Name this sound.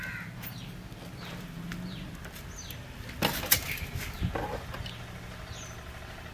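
spanner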